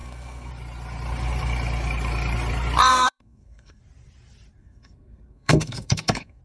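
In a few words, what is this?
crow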